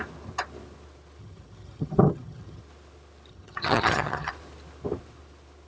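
Compost tipped from a digger's bucket into a pickup truck's load bed, heard from inside the cab: a few knocks, one heavy thump about two seconds in, then a rush of falling soil about three and a half seconds in and a last thud.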